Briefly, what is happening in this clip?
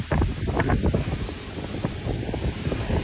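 Tire-shop work noise.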